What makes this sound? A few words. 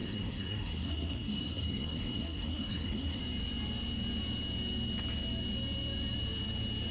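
hum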